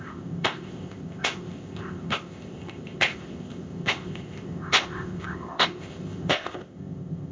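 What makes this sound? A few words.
playing cards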